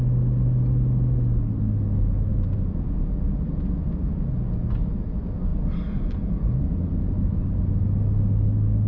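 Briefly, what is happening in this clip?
Car engine and road noise heard from inside the moving car.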